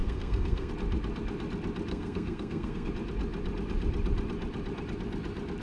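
Baby Lock Alliance embroidery machine stitching, a fast, even mechanical clatter with a low hum that runs on without a break.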